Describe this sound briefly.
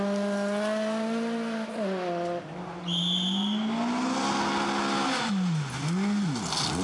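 Tuned Volvo rally cars driven hard, engines revving high. The pitch climbs and drops sharply at each gear change and swoops down as cars pass close by, several times over.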